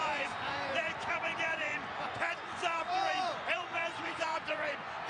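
Male TV commentator's voice over steady stadium crowd noise.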